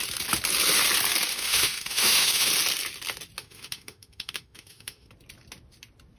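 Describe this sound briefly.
Small plastic bags of diamond painting drills crinkling as they are handled.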